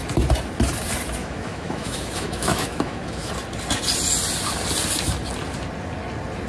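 Handling noise from needlework being moved about: a sharp knock about half a second in and a softer one just after, then faint rubbing and rustling.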